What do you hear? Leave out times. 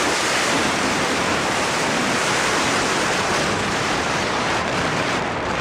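Steady rushing wind noise on the microphone of a camera riding on a moving car, blended with road and tyre noise.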